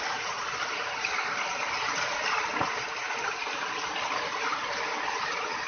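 Waterfall spilling in thin streams down a rock face: a steady rush of falling water.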